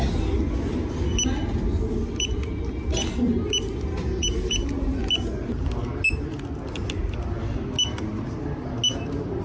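CipherLab handheld barcode data terminal beeping: about ten short, high beeps at uneven intervals as it is keyed in during a stock inventory, with a few louder beeps in the second half. A low background hum runs under it.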